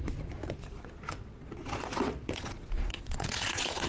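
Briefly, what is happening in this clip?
Foil wrapper of a hockey card pack crinkling as it is handled and torn open.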